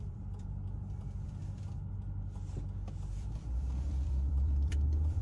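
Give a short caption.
2009 Maserati Quattroporte's V8 engine heard from inside the cabin, running low.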